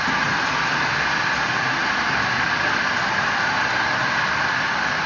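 Magic Wand NeXus touch-free car wash running its clear coat protectant wax cycle: a steady hiss of spray with a constant high pump whine.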